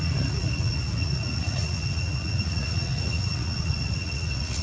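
A steady high-pitched whine, one held tone with a fainter overtone, over a constant low rumble.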